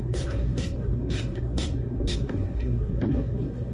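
Fine-mist pump spray bottle spritzing in short hisses, about two a second, stopping about two and a half seconds in. A soft knock follows about three seconds in.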